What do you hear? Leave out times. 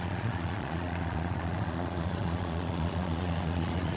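Heavy diesel earthmoving machinery, an excavator and dump trucks, running with a steady low rumble.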